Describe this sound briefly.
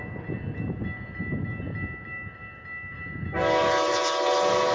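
Amtrak Siemens SC-44 Charger diesel locomotive sounding its horn at a grade crossing: a short blast.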